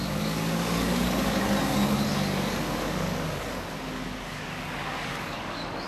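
A motor vehicle driving past on the road, its engine note swelling and then fading after about three and a half seconds, over traffic noise, with small birds chirping.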